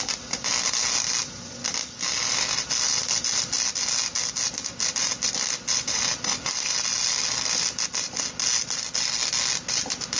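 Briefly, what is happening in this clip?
Electric arc welding on steel angle iron with a Campbell Hausfeld welder.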